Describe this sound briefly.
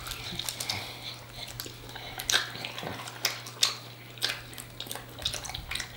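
Close-up eating of saucy chicken wings: wet lip smacks, chewing and sucking as the meat is stripped off the bones, heard as scattered short sharp clicks. A steady low hum sits underneath.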